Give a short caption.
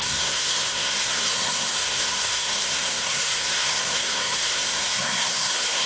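Makita 36-volt cordless chainsaw cutting through a stack of softwood 4x4s under load, a steady whine over a hiss that holds without a stall.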